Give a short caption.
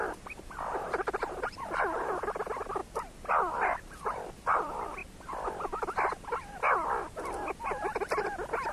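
See-see partridge calling: a continuous run of short, rapid notes, repeated one after another with only brief pauses.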